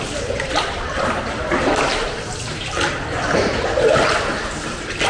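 Oars of a small rowboat dipping into still water inside a cave, making soft splashes and trickles about once a second.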